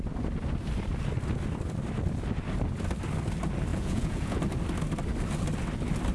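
Heavy wind buffeting the microphone inside a car whose windshield has been blown out, over the steady rumble of the car driving across a rough field, with many small knocks and rattles through it.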